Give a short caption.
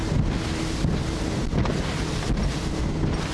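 Yamaha 60 outboard motor running under way, with wind on the microphone.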